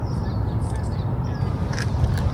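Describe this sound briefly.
A bicycle rolling on freeway concrete: a low, steady rumble of tyres and wind on the microphone.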